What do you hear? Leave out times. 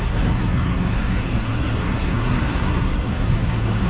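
Honda CG125's single-cylinder four-stroke engine running steadily at cruising speed under the rider, with wind rush on the microphone.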